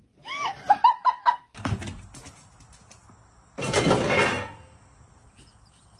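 A loud thunk and clatter on the metal hull of an aluminium jon boat, lasting about a second, a little past the middle, as a dog moves about in the boat. Before it, a brief voice.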